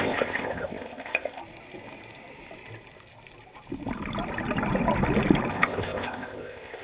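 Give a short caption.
Scuba diver's breathing through a regulator, heard underwater.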